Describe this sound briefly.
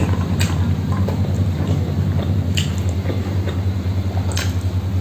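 Close-miked eating sounds: fingers squishing curry-soaked rice on a plate and a mouth chewing, with about four sharp wet clicks standing out, over a steady low hum.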